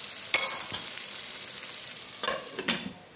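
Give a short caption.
Marinated chicken pieces with onion and green chilli sizzling in oil in a nonstick kadai as a steel ladle stirs them.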